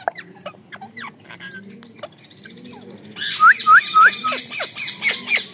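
Rose-ringed (Indian ringneck) parakeets calling. Scattered short chirps come first, then a little over halfway through a loud, even run of sharp screeches starts, about four a second, for some two and a half seconds.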